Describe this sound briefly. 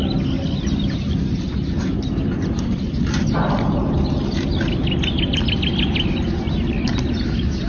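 Outdoor ambience: a steady low rumble and a thin steady high tone.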